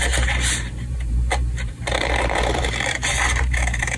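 Scissors cutting through decorative paper, faint snipping and paper rustling with a few small clicks of the blades.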